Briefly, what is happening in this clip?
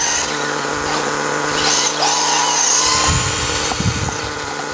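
HPI Savage XL 5.9's nitro engine running steadily on a stand during break-in, with a high, drill-like whine. Over it, another RC car's motor whines up and down in pitch as it drives about, a few times.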